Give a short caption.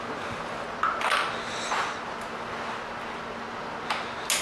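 A few light clicks and taps from a hand working the ignition key and switches of a 1982 Kawasaki KZ1100, over quiet room tone with the engine not yet running.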